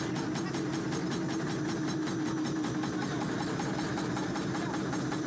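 Hydraulic press running at the die: a steady, loud machine hum with a fast, even pulsing throughout.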